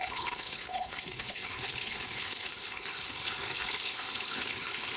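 Sardines frying on curry leaves in hot coconut oil in a clay pot: a steady sizzling hiss.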